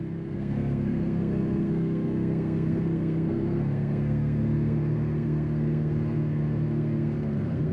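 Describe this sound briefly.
Off-road vehicle engine running on a dirt trail, its note rising and falling again and again as the throttle is eased on and off.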